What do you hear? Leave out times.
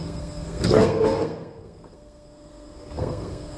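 Steinex hydraulic stone splitter running with a steady two-tone hum, as a granite block is shoved over the steel table and split.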